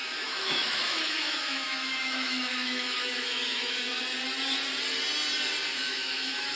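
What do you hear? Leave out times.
Double-wire fully automatic chain link fence machine running: a steady motor-and-drive whine with mechanical clatter.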